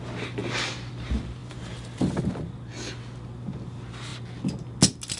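Scattered rustles, scrapes and knocks of people moving and handling things on a stage, over a steady low hum, with a sharp click near the end.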